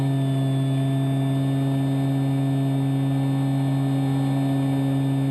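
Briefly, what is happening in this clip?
Scorpion 4020-10 brushless electric motor of a Kyosho Spitfire 50 EP RC plane, turning an 11x10 APC propeller in flight and heard from on board: a steady whine over a hiss of air.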